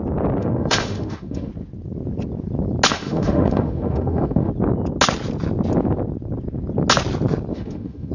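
COP .357 four-barrel derringer firing four single shots, one about every two seconds, which empties all four barrels.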